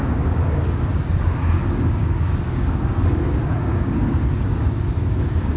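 Jet airliner on approach passing, a loud, steady low rumble of engine noise.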